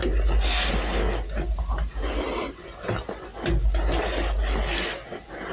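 Hands straining at a tight spin-on filter on a tractor engine: rubbing and scraping with a few sharp clicks, over a low rumble that comes and goes in two stretches.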